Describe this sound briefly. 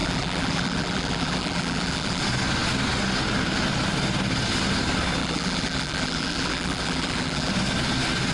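AgustaWestland HH-101A Caesar helicopter running on the ground with its main rotor turning: a steady rumble of turbine and rotor noise, with a thin high whine over it.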